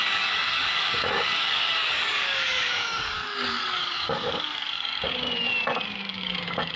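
Angle grinder whining down after being switched off: its pitch holds for about two seconds, then falls slowly as the disc spins down. A few sharp knocks come through it as the steel kukri blade is handled on the wooden block.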